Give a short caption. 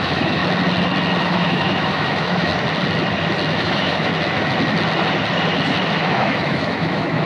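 Jōetsu Shinkansen train running at speed, heard from inside the passenger cabin.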